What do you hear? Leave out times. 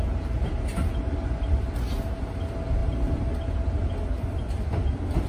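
Electric train running slowly into a station platform, heard from behind the driver's cab: a steady low rumble.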